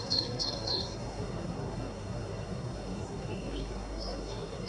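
A small bird calling over a steady background hiss. It gives four quick high chirps in the first second, a single rising note a little past the middle, then two more chirps near the end.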